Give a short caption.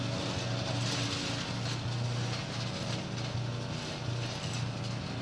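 Small petrol engine of a garden wood chipper running at a steady, even pitch while pruned branches are fed into it.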